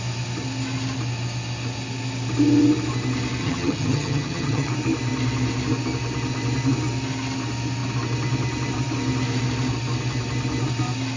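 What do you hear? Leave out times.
Wanhao Duplicator 4 dual-extruder 3D printer printing a 20 mm calibration cube: its stepper motors whine in shifting tones that start and stop as the print head moves, over a steady hum.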